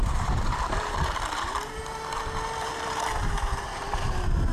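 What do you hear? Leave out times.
StevensAero WaterBoard RC airboat's brushless electric motor and propeller whining, the pitch repeatedly rising and falling as the throttle is worked, over a low rumble. The whine eases off briefly a few times, most clearly late on.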